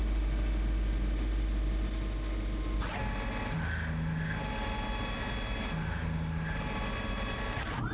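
CNC lathe turning a brass chess piece: steady machine hum with the noise of the tool cutting. The sound changes abruptly about three seconds in, and near the end a spindle whine sweeps up in pitch and then falls.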